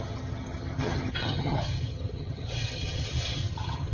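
Water poured from a steel pan into mugs, a splashing trickle strongest near the end, with one sharp metal clink about one and a half seconds in. A low steady hum underneath.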